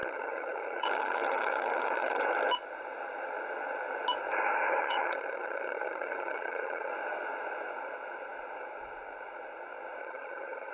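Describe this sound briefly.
Steady hiss of HF single-sideband air-traffic radio through a shortwave receiver.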